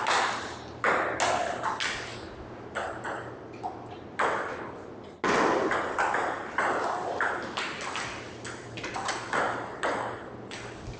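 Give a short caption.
Table tennis rallies: the ball clicking back and forth in quick succession off rackets and table, with short breaks between points.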